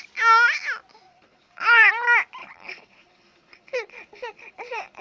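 Baby vocalizing in high-pitched, wavering babbles and whiny cries. A few drawn-out sounds come in the first half, then a quick run of short choppy ones about four seconds in.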